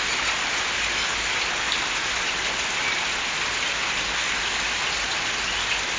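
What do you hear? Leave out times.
Steady patter of falling water, an even hiss with scattered small drips.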